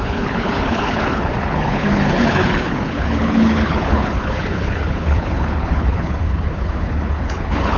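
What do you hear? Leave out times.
A long wooden rolling pin worked back and forth over a large sheet of shaobing dough on a stainless-steel table, a low rolling rumble that swells and eases with the strokes, over steady background noise.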